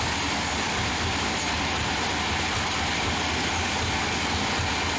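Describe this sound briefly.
Sawmill band saw and log carriage running steadily with a fast low rattle while sawing a large mahogany log.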